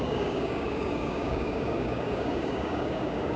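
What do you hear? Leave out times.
R160 subway train pulling out.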